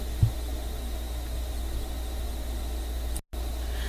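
Steady low electrical hum with faint hiss from the recording chain, cut by a brief total dropout about three and a half seconds in.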